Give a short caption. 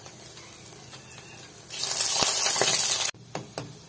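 Freshly deep-fried pork hock sizzling and hissing, the sizzle fading.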